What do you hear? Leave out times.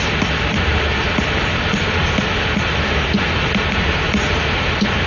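Apple Pencil tip tapping on an iPad's glass screen.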